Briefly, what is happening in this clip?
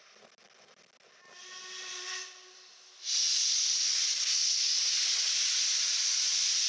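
LMS Princess Coronation class steam locomotive 46233 Duchess of Sutherland.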